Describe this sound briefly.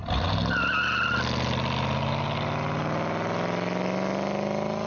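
1989 Mercury Grand Marquis's 5.0-litre V8 through a new dual exhaust, accelerating hard in several short takes.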